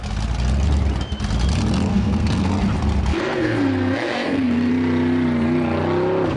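Formula Offroad buggy engines running at full throttle. About three seconds in, the sound changes abruptly to a high-revving engine whose pitch rises and falls as the buggy claws up a steep dirt hill.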